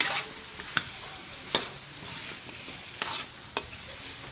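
Metal ladle scraping and clanking against a metal wok, about five sharp knocks, while chicken, potatoes and carrots are stirred over a steady sizzle of frying in oil.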